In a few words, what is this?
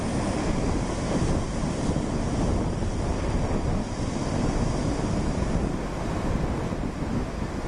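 wind and surf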